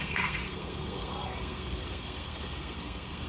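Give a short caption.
A dog barking.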